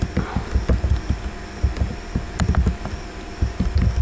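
Typing on a computer keyboard: irregular dull keystroke thumps with a few sharper clicks, the loudest about two and a half seconds in.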